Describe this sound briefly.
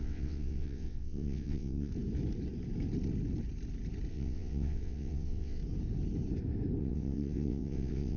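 Heavy, steady wind buffeting on a GoPro's microphone from a mountain bike ridden fast downhill on a dirt trail, with faint tyre and rattle noise from the bike underneath.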